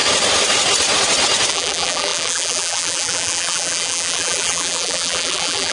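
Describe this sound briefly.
Jobsite table saw running steadily.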